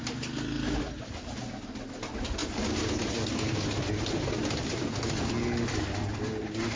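Domestic pigeons cooing in a loft, several birds' low, wavering coos overlapping throughout.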